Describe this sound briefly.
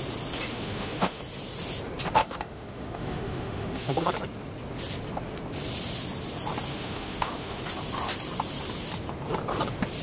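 A steady hiss that drops out briefly several times, with scattered clicks and knocks of parts being handled.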